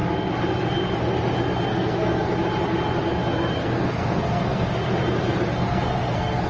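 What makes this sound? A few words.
model train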